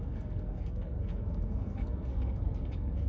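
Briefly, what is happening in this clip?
A person chewing a bite of a crispy fish sandwich, with faint irregular mouth clicks, over a steady low rumble inside a car's cabin.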